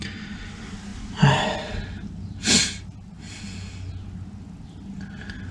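A man's breathing close to the microphone: an exhale about one and a half seconds in, a sharper sniff about two and a half seconds in and a softer breath a second later, over a faint steady low hum.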